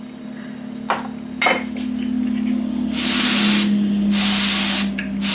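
Can of compressed air sprayed through its thin straw nozzle in three short hissing bursts in the second half, blowing wet alcohol ink across the paper. Two light clicks come before it, over a steady low hum.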